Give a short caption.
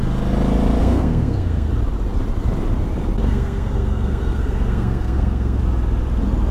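Suzuki V-Strom 1050XT's V-twin engine running at a steady cruise, with road and wind noise.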